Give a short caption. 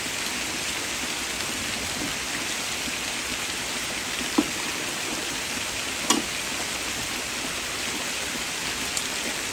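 Steady rain falling on the leaves of persimmon trees. A few louder single drops land close by.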